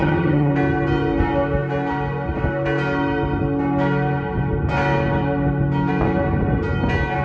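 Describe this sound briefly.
Three swinging church bells cast by Otto in 1964, tuned cis, fis and ais', ringing together in a continuous peal. Their strokes overlap in an uneven run over a sustained hum.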